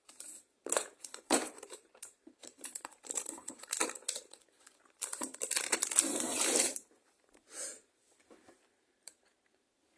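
Chocolate-bar wrapper crinkling in short bursts as it is handled, then a denser stretch of crinkling and tearing about five seconds in that lasts over a second.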